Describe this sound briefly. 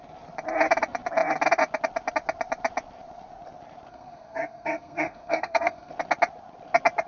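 Mallard-type hen quacking: a string of about six evenly spaced quacks.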